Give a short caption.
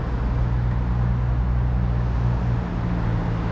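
City street traffic: a motor vehicle's engine runs close by with a low, steady hum.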